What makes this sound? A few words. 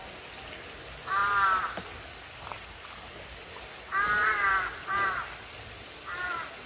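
crow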